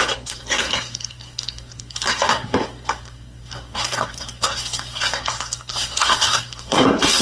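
Packaging handled and torn open by hand: crinkling and tearing with scattered light clicks and knocks. A denser, louder burst of rustling comes near the end.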